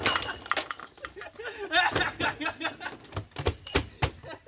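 Excited voices and laughter, with a row of sharp knocks and thumps near the end from the plastic wheelie bin's lid being banged about and shut.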